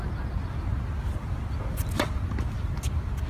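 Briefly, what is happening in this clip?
Tennis serve.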